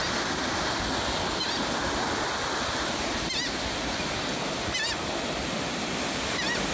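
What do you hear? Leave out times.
Ocean surf breaking and washing steadily up a sandy beach.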